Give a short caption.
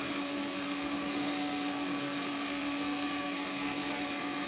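Electric stand mixer running steadily at high speed, whipping eggs and sugar, with a constant motor hum and whirr.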